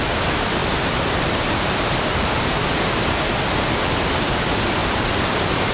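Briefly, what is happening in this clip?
Waterfall rushing, a steady unbroken hiss of falling water with no change in level.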